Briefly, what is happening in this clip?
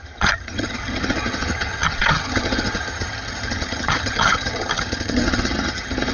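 KTM dirt bike engine running on rough single-track, with several sharp knocks and clatter from the bike hitting bumps and brush.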